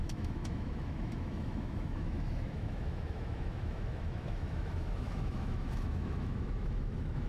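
Car driving along a paved road, heard from inside the cabin: a steady low rumble of road and engine noise.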